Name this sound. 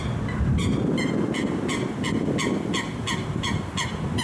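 bell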